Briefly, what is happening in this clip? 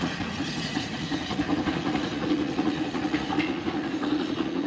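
GWR steam railmotor No. 93 running past.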